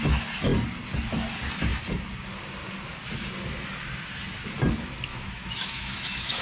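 A few sharp knocks, the loudest at the start, then a burst of aerosol brake cleaner hissing for about a second near the end, sprayed onto a new brake rotor to strip its factory anti-rust coating.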